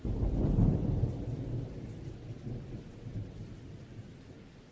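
Thunder with rain: a sudden deep rumble about a quarter second in that fades slowly, over a steady hiss of rain.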